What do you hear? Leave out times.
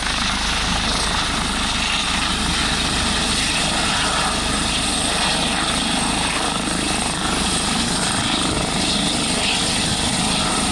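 An Airbus H145 helicopter's main rotor and turbine engines running as it approaches low and comes to a hover to land.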